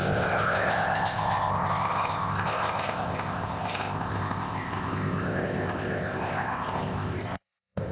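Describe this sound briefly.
F4U-4 Corsair's Pratt & Whitney R-2800 radial engine at takeoff power as the fighter lifts off, a steady propeller drone.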